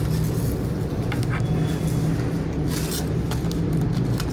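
Steady low machine hum in the background, with a few brief clicks.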